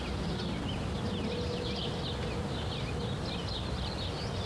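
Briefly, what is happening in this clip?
Dense, irregular high-pitched chirping that keeps on throughout, over a steady low hum and hiss.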